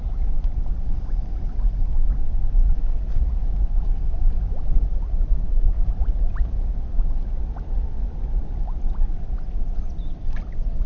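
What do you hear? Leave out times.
Wind buffeting the microphone with a steady low rumble, over choppy lake water lapping against a floating pontoon.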